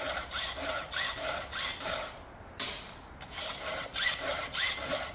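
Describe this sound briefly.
Chainsaw chain being sharpened with a hand file.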